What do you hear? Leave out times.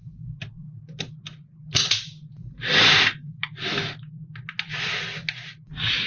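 Small magnetic balls clicking sharply as they snap together, in irregular single clicks and short rattling runs as strings of balls are pressed onto a magnetic-ball model, over a faint low hum.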